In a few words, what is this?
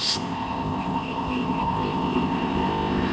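freight train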